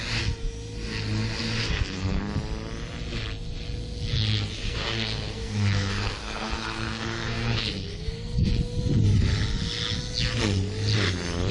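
MSH Mini Protos electric RC helicopter in flight: a steady motor and rotor whine that sags briefly in pitch a few times as the helicopter manoeuvres and then recovers. A shifting swish comes from the rotors as it moves about overhead, with wind buffeting the microphone.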